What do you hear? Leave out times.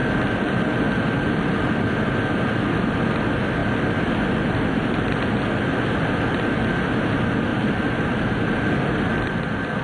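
Tōkaidō Shinkansen passenger car running at speed through a tunnel, heard inside the cabin: a loud, steady rumble and rush with a faint high whine held on one pitch.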